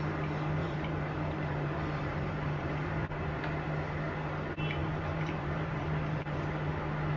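Steady machine hum with a constant low tone and a hiss above it, unchanging throughout. Faint chewing of soft bread sits under it.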